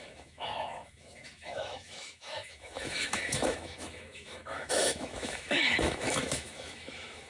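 A man breathing hard in short, forceful bursts while doing push-ups under a 20 lb weight vest. About five and a half seconds in comes a loud, strained grunt.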